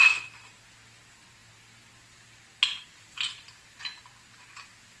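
Light knocks and clinks of the metal tube parts of an ab generator exercise frame being handled and fitted together by hand: a short scrape at the start, then four faint taps spread over about two seconds from roughly three seconds in.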